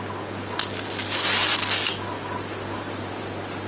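Electric arc candle lighter switched on, its arc crackling for over a second, with a sharp click near the end.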